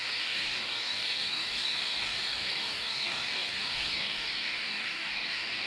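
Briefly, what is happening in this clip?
Delta 10-inch bench saw's motor starting suddenly with a loud whine and running at speed while a board is ripped through the blade, the pitch wavering under the cut.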